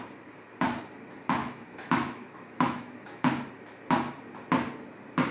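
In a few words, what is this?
ball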